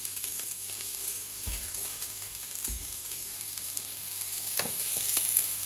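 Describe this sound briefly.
A noodle omelette of instant noodles and egg sizzling in oil in a stainless steel frying pan, with a wooden spatula scraping and tapping the pan now and then.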